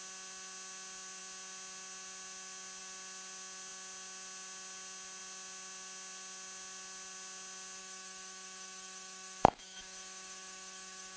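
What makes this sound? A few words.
electrical hum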